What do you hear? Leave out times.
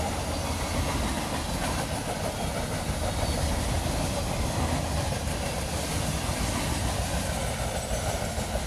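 Freight cars of a long Norfolk Southern freight train rolling past close by: boxcars, tank cars and gondolas making a loud, steady noise of steel wheels running on the rails.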